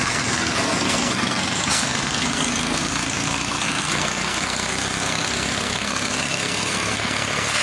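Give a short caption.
Busy street traffic.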